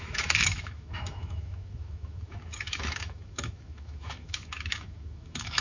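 Scattered light clicks, taps and short scrapes of soft-jawed pliers against the metal tension hooks and brackets of a banjo rim, as the goatskin head is gripped and pulled to work out a crease.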